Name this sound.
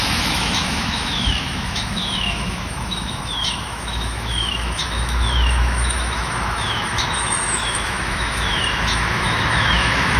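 wind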